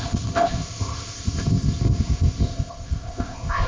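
Uneven low rumble of wind buffeting the phone's microphone outdoors, with faint voices in the background. Near the end comes a brief call that swoops up and down in pitch.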